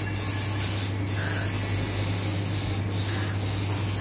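Paint spray gun hissing steadily as paint is sprayed, over a steady low hum.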